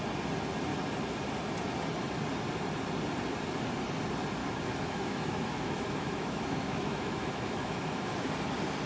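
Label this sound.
noise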